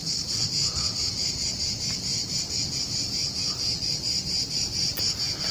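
Crickets chirping in a steady, high-pitched pulsing chorus, about five pulses a second.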